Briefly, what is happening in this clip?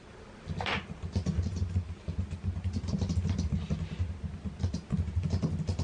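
Rapid typing on a computer keyboard, in two long runs with a short pause between them and a couple of sharper, louder keystrokes.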